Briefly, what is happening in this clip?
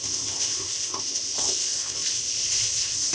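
Fried rice sizzling in a nonstick frying pan as it is stir-fried, cooked until it forms a crust, with a spatula scraping and tapping against the pan at irregular intervals over a steady low hum.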